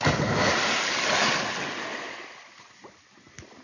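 A person's body plunging into a pond with one big splash about a quarter second in. The rush of churned water then dies away over the next two seconds.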